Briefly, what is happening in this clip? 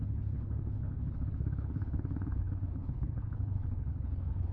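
Motorcycle riding in slow city traffic, heard from the rider's helmet camera: a steady low engine drone from the Honda CB150R's single-cylinder engine.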